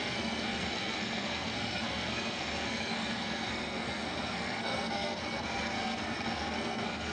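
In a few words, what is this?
spirit box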